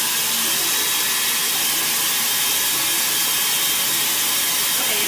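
Electric tilt-head stand mixer running steadily at speed, its motor giving a constant whirring hiss with a faint high whine while it beats egg whites.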